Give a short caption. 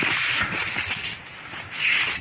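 Footsteps pushing through dense undergrowth, with twigs and branches rustling and cracking against clothing in irregular bursts.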